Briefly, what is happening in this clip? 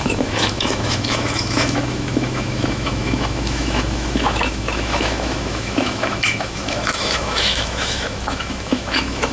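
Close-miked chewing and biting of boiled pork offal and green papaya salad.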